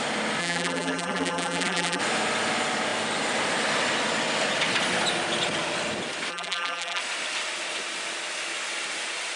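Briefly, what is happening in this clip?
Case IH 580 Quadtrac's FPT 12.9-litre diesel engine running steadily.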